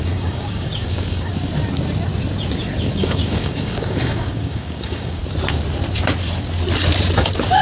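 A chicken calling in the background, one drawn-out call that bends down at its end near the end, with a few sharp clicks just before it.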